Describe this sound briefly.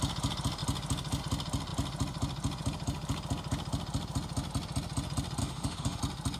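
Vincent 998 cc V-twin motorcycle engine idling with a steady, even beat after its first start following winter storage.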